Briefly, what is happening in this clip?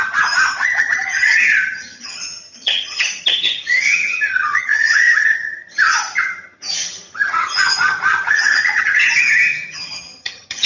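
White-rumped shama singing in the 'nembak' style, harsh and clear.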